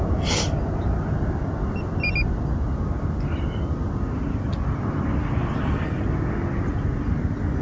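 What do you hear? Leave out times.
Wind buffeting the microphone: a steady low rumble.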